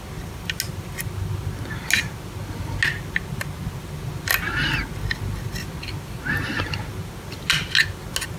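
Sharp, irregular clicks of a steel pick working the magazine release spring inside a Smith & Wesson Bodyguard 380's polymer frame, with three clicks in quick succession near the end. The spring is not lining up with its hole and keeps slipping.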